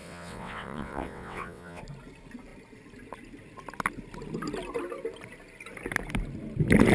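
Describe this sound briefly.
Underwater scuba breathing.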